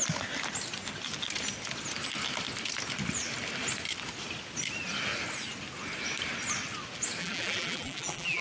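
Small scratchy clicks of a serrated knife scraping and cutting a small lambari as it is cleaned by hand, with a few faint high chirps in the background.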